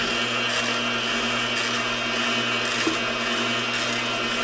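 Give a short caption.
Kuvings commercial cold-press slow juicer running steadily, its auger turning slowly as it grinds and squeezes kale, carrots and apple, with a steady motor hum and a high whine.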